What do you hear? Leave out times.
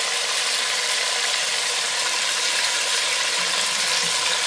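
Pork ribs sizzling in hot oil in a stainless-steel pressure cooker pot as they brown, a steady sizzle.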